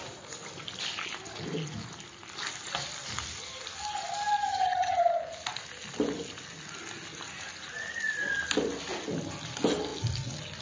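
A metal fork scraping and clicking against a clay tajine as raw, spiced meat pieces are turned and pushed around, with a sharp click near the end. A couple of short squeaky tones sound in the middle.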